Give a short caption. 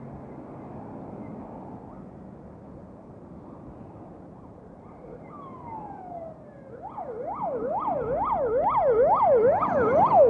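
Siren.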